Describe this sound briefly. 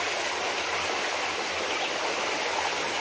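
Shallow stream flowing over rocks.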